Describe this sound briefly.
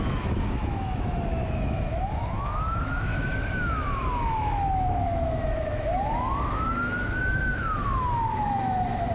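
Fire truck siren.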